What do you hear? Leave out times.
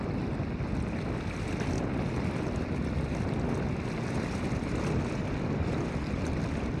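Steady wind noise buffeting the microphone, mixed with the rush and lapping of sea water around a small boat.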